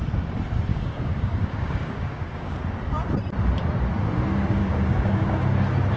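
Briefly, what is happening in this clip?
Car driving on a highway, heard from inside: a steady rush of road and engine noise.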